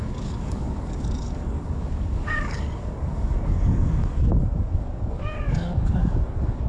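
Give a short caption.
An orange-and-white cat meowing several times, short calls that rise and fall in pitch, while being petted.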